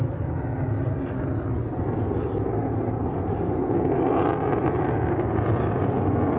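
Jet noise from an F-35B Lightning II's single F135 afterburning turbofan engine as the fighter flies overhead: a loud, steady rumble that grows a little louder about halfway through.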